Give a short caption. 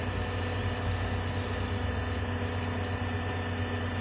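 Stoneblower track machine's diesel engine running steadily while standing: an even hum with a strong low drone.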